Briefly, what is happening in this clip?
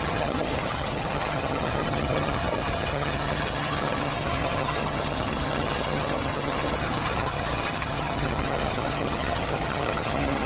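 Sonalika Sikandar DI 745 tractor's diesel engine running steadily under load, driving a Wegman rotavator whose rotating blades churn through the dry soil.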